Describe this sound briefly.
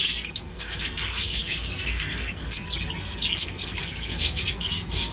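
A flock of budgerigars chirping and chattering, a continuous stream of short, high chirps.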